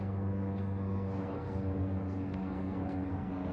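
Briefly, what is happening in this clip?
A steady engine hum: a low drone with several steady tones stacked above it, holding an even level.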